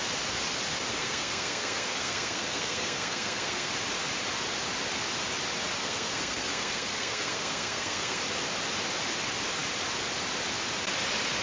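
Waterfall: a steady rush of falling water cascading over rocks, a little louder near the end.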